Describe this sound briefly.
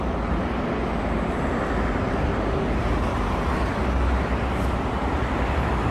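Steady road traffic on a wide city avenue.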